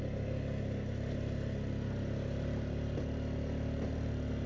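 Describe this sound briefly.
ATV engine running steadily at low speed while riding, with small rises and falls in pitch.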